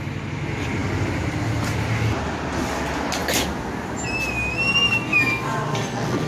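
A door knocking once as it is passed through, over a steady low background hum, followed by a faint thin high tone for about a second.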